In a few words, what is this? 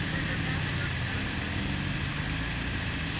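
jeep engine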